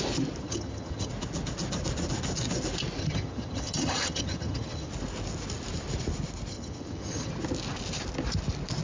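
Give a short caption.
Scattered small clicks and taps as a polish tin and foam pad are handled over an open-ended steel wrench.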